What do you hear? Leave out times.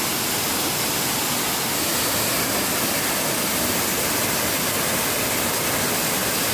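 A high waterfall pouring down a rock face and over boulders: a steady, unbroken rush of falling water.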